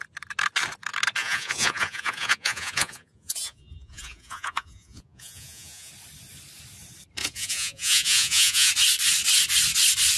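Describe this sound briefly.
Hand sanding a wet steel block with wet/dry sandpaper on a sanding block: fast back-and-forth scraping strokes.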